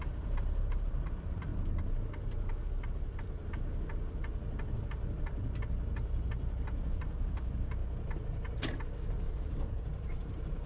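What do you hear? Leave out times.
Mercedes-Benz Atego 1024 truck's diesel engine running at low speed, heard from inside the cab as a steady low rumble.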